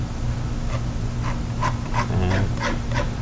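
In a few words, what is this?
palette knife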